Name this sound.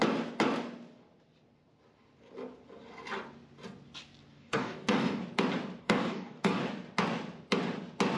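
hammer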